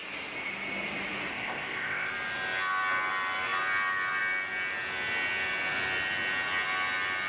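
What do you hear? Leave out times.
Machinery of an automated timber sawing and branding line running steadily, saws and conveyors going together.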